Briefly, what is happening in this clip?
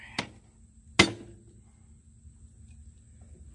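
Sharp plastic clicks and knocks from handling a lawn mower's recoil pull starter and its cord.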